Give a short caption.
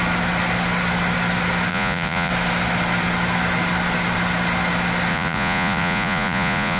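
Steady machine hum with a strong low tone, unchanging throughout, like a motor-driven fan running.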